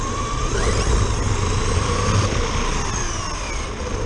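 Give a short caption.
Traxxas Slash RC truck running on 4S power, heard from on board: the motor and gear whine rises and falls in pitch again and again with the throttle, over a steady low rumble of tyres and wind on the microphone.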